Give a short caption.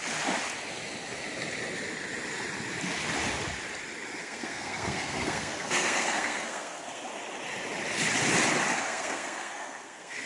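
Small lake waves breaking and washing up a sandy beach.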